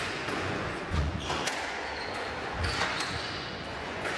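Squash rally: sharp cracks of the ball off rackets and the court walls, with two heavier low thuds about a second in and near three seconds.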